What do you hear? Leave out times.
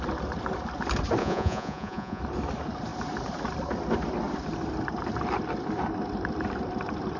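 Small boat's engine idling with a steady hum, with occasional knocks of fishing gear against the hull.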